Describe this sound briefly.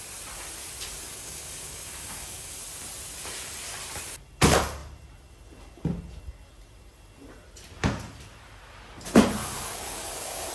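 Steady hiss of water rinsing muddy water across a tile floor.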